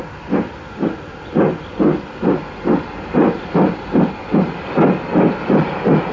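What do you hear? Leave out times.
P-Class steam tank engine pulling away with its train.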